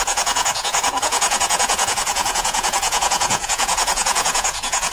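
Spirit box (ghost box) sweeping through radio frequencies: a fast, even chatter of static pulses, many per second.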